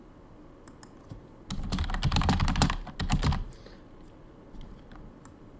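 Typing on a computer keyboard: a quick run of keystrokes lasting about two seconds, with a few single key taps before and after it.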